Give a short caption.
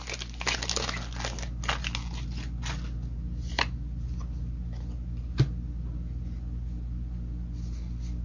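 A foil Magic.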